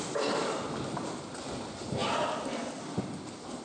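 A few footsteps and knocks on a hard church floor as clergy shift position, with short murmured voices about a third of a second in and again about two seconds in.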